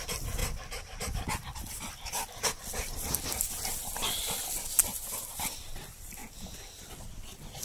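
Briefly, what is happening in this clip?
A large dog panting close up while gnawing a leather soccer ball, with a steady run of irregular clicks and scrapes from its teeth and mouth on the ball.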